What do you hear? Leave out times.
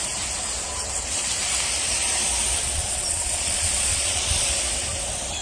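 Garden hose spray head spraying a fine mist of water over a flower bed: a steady hiss.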